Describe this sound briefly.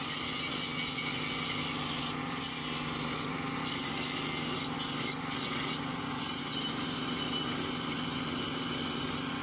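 Electric angle grinder with an abrasive cut-off wheel running steadily under load, grinding through the wall of a rusty steel pipe to cut a saddle.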